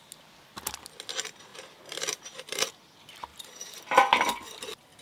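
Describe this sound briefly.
Stainless steel dishes clinking and knocking as cut vegetable pieces are handled and dropped onto a steel tray.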